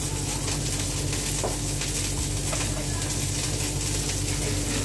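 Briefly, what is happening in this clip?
Steady sizzling hiss of food cooking, over a low steady hum, with a few faint clicks and rustles.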